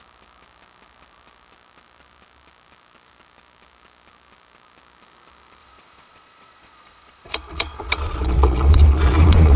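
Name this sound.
bicycle ride noise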